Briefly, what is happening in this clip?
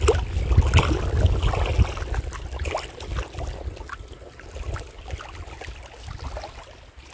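Small lake waves lapping and splashing against a rocky shore in irregular little splashes.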